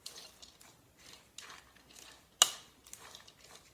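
Wooden spoon stirring shredded broccoli slaw and ranch dressing in a mixing bowl: a run of soft rustling strokes about two a second, with one sharp knock near the middle.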